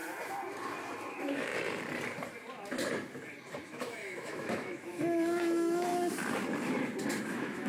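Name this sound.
child voice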